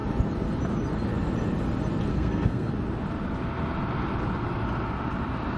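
Bombardier CRJ regional jet's rear-mounted turbofan engines running: a steady rushing rumble, with a whine coming in about halfway through as the jet taxis.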